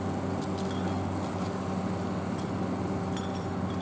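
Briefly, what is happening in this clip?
Steady engine hum of port cargo-handling machinery: forklifts and heavy plant working on the quay.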